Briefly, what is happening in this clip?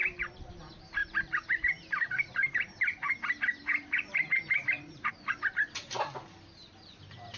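Yellow-vented bulbul (trucukan) singing in long, fast chattering runs of notes, broken by short pauses.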